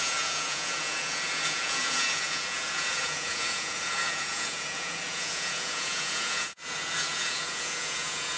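Guild 1400 W 185 mm circular saw ripping a strip off the edge of hardwood plywood: a loud, steady sawing noise that cuts out for a moment about six and a half seconds in.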